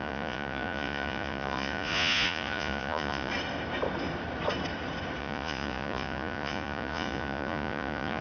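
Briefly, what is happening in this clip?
Norfolk Southern diesel freight locomotives approaching slowly with their engines running, and wheels clicking over rail joints more and more often as they draw near.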